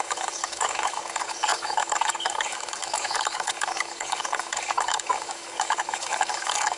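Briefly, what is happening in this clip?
Utility knife sawing through cardboard: a dense run of small crackling clicks as the blade works along the box's edge.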